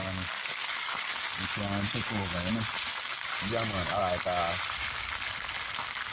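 Whole tilapia frying in hot oil in a pan, a steady sizzle.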